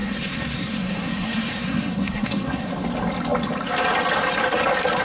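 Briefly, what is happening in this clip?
Breaded chicken thigh deep-frying in hot oil in a deep fryer.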